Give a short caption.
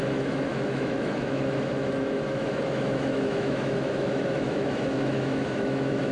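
M35 deuce-and-a-half army truck's diesel engine running steadily under way, an even, unchanging pitch with no revving or gear changes.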